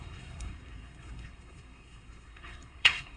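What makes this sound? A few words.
cookware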